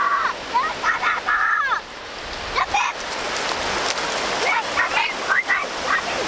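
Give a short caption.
Steady rush of small waves washing up at the shoreline.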